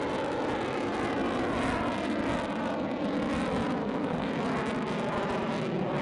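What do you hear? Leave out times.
Eurofighter Typhoon's twin Eurojet EJ200 turbofans in full afterburner, a steady jet roar as the fighter climbs away, with faint tones slowly sweeping up and down in pitch through the noise.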